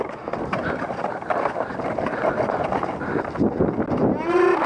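Footsteps and camera jostle as a player runs across pavement, with rough, clattering noise throughout. Near the end comes a person's long, drawn-out shout.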